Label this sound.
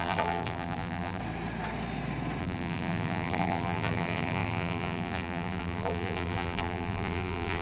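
road roller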